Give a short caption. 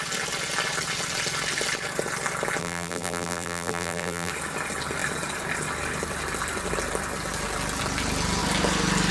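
Water pouring in a steady stream from the open end of a plastic pipe and splashing.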